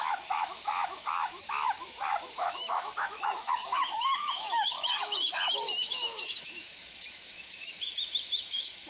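A chorus of animal calls: many short rising-and-falling chirps, several a second, over a steady high whine. The chirps thin out about six seconds in and come back lower in pitch near the end.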